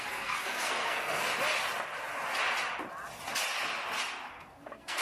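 Wooden shack being torn down by hand: continuous clatter and cracking of timber and roofing sheets as the frame is wrenched apart, with several sharp knocks.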